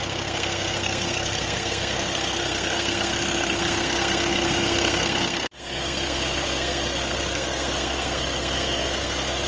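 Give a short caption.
Massey Ferguson tractor's diesel engine running steadily under load, driving two tube-well pumps, with water gushing from the delivery pipes into a concrete tank.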